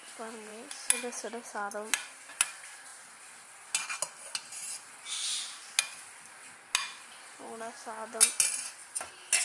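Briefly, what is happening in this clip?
A spoon clinking and scraping against a plate as cooked rice is served onto it: irregular sharp taps and clinks with a few short scrapes.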